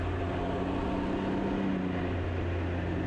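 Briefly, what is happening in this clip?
Can-Am Ryker 900's three-cylinder engine running as the trike slows from road speed, its pitch falling and rising with the throttle, under a rush of wind that fades as it slows.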